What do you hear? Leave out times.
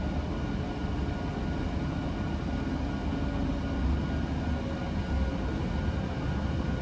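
City bus heard from inside its cabin while under way.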